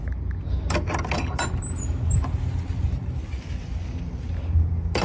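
Clicks and rattles of a wooden garden gate being opened and passed through, with a few short high squeaks about one and a half seconds in.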